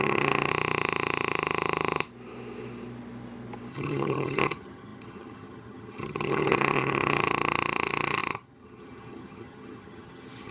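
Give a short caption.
A sleeping mastiff snoring.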